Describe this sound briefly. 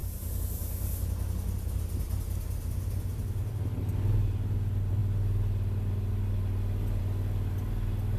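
Polaris RZR Turbo side-by-side's engine running.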